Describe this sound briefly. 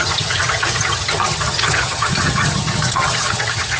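Fish cakes frying in a pan of oil.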